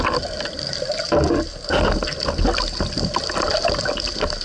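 Water sloshing and gurgling around a camera housing just under the surface, in uneven bursts, with louder splashes about one and a half seconds in and again near the end.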